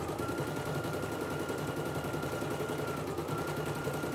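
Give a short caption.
Portable computerised embroidery machine stitching.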